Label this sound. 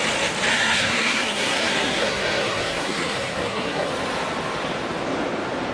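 factory ambience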